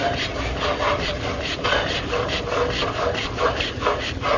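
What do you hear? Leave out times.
Sewer inspection camera on its push cable being fed steadily down a 4-inch plastic sewer line.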